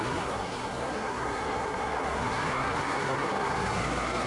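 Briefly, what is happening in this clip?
Cabin noise aboard a DAF DB250LF double-deck bus on the move: the diesel engine and road noise.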